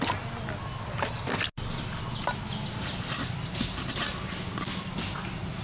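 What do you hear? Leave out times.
Kitchen knife tapping and cutting against a wooden chopping block as raw pork large intestine is sliced: scattered sharp taps.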